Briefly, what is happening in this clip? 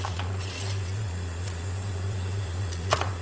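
JUKI industrial lockstitch sewing machine stitching fabric in two short runs.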